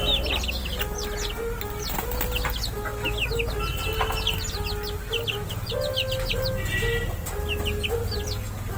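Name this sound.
chick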